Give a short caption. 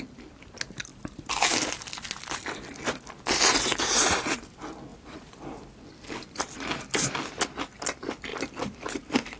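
Close-miked eating sounds: chewing chive kimchi and biting into battered, deep-fried giant chili peppers, made of many small crunches and smacks.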